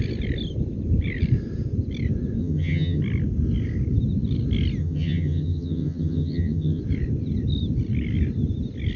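A flock of birds calling over water, a quick run of short chirping calls a few times a second, over a steady low rumble.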